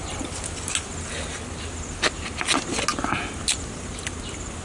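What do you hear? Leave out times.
Plastic jar and its screw lid being handled and opened: scattered short clicks and knocks.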